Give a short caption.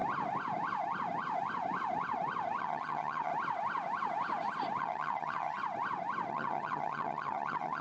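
Vehicle siren in fast yelp mode, warbling rapidly up and down without a break, over low road and engine noise.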